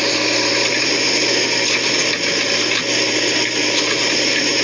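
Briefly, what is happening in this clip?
JCB 3DX backhoe loader's diesel engine running steadily under digging load, with a high steady whine over the engine noise.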